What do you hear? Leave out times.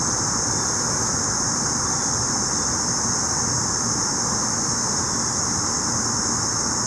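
Steady outdoor ambience: a constant high-pitched insect drone, unbroken throughout, over a low steady rumble.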